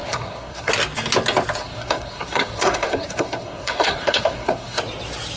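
Irregular metallic clicks and clacks of a spark plug socket and its extension being separated and worked out of the spark plug well, with the sharpest click about two and a half seconds in.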